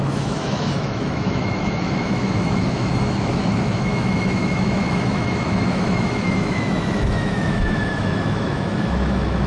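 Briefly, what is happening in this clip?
A steady engine-like drone with a high whine that holds.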